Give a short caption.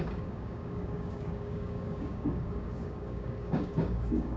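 Cabin of an Odakyu 50000 series VSE Romancecar at speed: a steady running rumble, with short paired clacks a few times as the articulated bogies pass over rail joints.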